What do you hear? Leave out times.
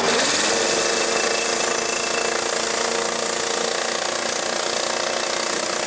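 Diesel freight locomotives moving through a yard, with a steady rumble.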